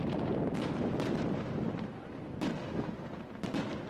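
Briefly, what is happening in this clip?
Aerial firework shells bursting in a rapid barrage.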